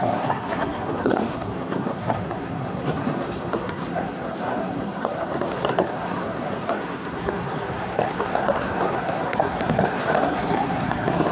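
Many people walking on a gravel road, a steady crunching patter of footsteps, with a van rolling slowly over the gravel among them.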